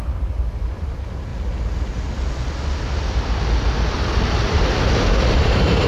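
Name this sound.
rumble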